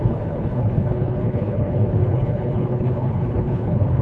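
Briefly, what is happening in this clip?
Cabin noise of a Boeing 757-200 rolling on the ground after landing: a steady rush of engine and air noise with a low hum and several steady whining tones.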